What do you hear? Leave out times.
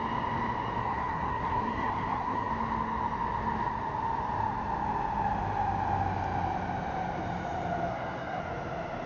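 Traction motors of an E233-7000 series electric train's motor car whining, heard inside the passenger cabin over the rumble of wheels on rail. The whine glides slowly and steadily downward in pitch as the train slows for its station stop.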